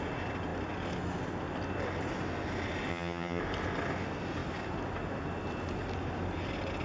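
Steady wind noise on the microphone over a constant low hum, with a brief swell right at the end.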